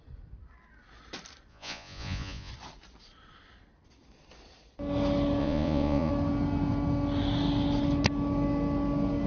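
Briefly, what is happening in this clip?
A few knocks and rustles of handling.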